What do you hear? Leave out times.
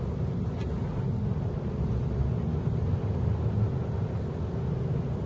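Steady low rumble of distant traffic.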